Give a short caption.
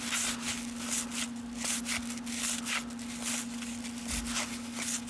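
A stack of 1989 Fleer baseball cards being thumbed through by hand, card sliding against card in quick, irregular swishes.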